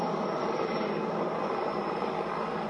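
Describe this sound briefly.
Sikorsky Skycrane helicopter's twin turbines and main rotor running in flight overhead: a loud, steady rush of rotor and engine noise with a thin high turbine whine over it.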